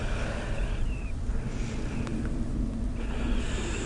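Wind rumbling and buffeting on the camcorder's microphone, unsteady in level, with the heavy breathing of a hill walker out of breath from the climb.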